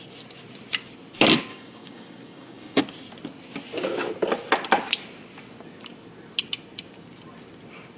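Can openers handled by hand, making sharp clicks and knocks of metal and plastic. The loudest knock comes about one and a half seconds in and a second about a second and a half later, followed by a short rattling clatter and a few light ticks. The electric opener's motor is not running.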